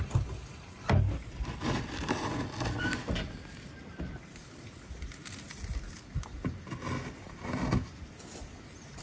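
A sharp knock about half a second in, then soft handling sounds as fingers scoop coarse salt from a wooden spice board and sprinkle it over minced meat on a metal tray.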